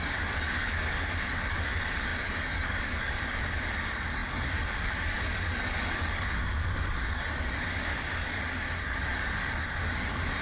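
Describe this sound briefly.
Motorcycle riding at a steady cruising speed: engine, tyre and wind noise blend into one continuous rush, picked up by a camera mounted on the handlebars.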